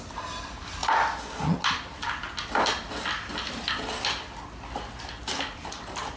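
Great Dane puppy eating dry kibble from a small bowl: irregular crunches and clinks of kibble and bowl, with a sharp knock about half a second in, the loudest sound.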